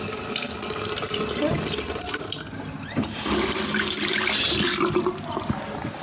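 Water running from a tap into a ceramic washbasin, easing off briefly about halfway through, then running harder for a couple of seconds before stopping near the end.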